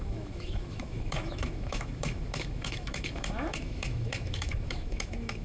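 A knife cutting into pomegranates over a metal bowl: sharp, irregular clicks at about four a second, starting a little after a second in.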